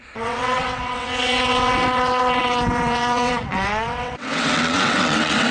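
Snow bike engines racing: a high-revving engine holding a steady pitch for about three seconds, sweeping up in pitch near the four-second mark, then giving way to a noisier rush.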